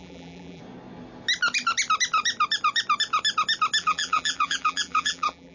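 Rubber squeaky toy squeezed rapidly: a fast, even run of sharp high squeaks, about eight or nine a second, starting about one and a half seconds in and lasting about four seconds before stopping abruptly.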